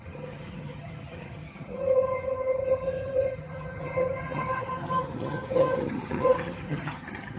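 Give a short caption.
Heavy diesel trucks, Isuzu Giga and Hino 500, labouring round a steep bend one after another, with motorbike engines passing in the first part.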